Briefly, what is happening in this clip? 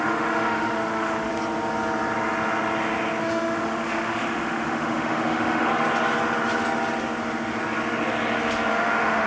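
Powered paraglider's engine and propeller running steadily overhead.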